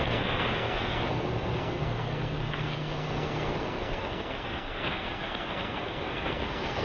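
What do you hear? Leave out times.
Steady rushing noise of surf and wind.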